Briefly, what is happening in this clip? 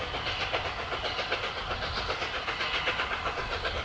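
Steam locomotive 60103 Flying Scotsman, an LNER A3 Pacific, working hard as it approaches hauling a train: a fast, steady three-cylinder exhaust beat with hiss, growing louder as it nears.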